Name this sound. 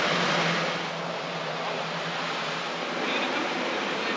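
rushing air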